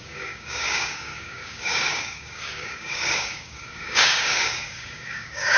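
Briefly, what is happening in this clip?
A woman breathing hard while doing squats.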